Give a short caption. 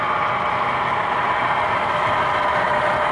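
Sound-equipped HO-scale CSX diesel locomotives (a ScaleTrains SD40-3 leading two Intermountain GE Evolution units) running under load with a double-stack train, their speaker engine sound mixed with the rumble of wheels on the track.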